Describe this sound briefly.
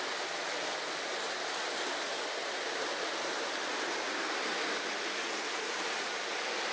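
Several motorised Lego trains running at once on plastic track: a steady, even whir of their small motors and wheels.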